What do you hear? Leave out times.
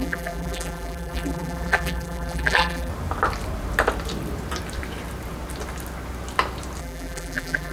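A metal spoon stirring a thick, wet shrimp and banana-flower paste mixed with mustard oil in a glass bowl. Soft squelching runs through it, with a dozen or so sharp clicks where the spoon knocks against the glass.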